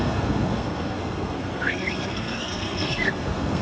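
Small waves breaking and washing up a sandy beach in a steady rush of surf. About two seconds in, a high squeal rises, holds with a waver for about a second and a half, and falls away.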